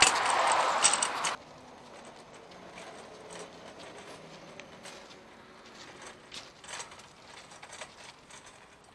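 Loaded metal shopping cart rattling loudly as it rolls over pavement, cutting off abruptly after a couple of seconds to quieter, occasional clicks and rattles of the cart.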